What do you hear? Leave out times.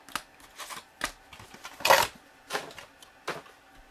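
A 2015-16 Upper Deck Trilogy hockey card box being handled and opened by hand: a run of clicks and taps from the cardboard box, with short rustling scrapes.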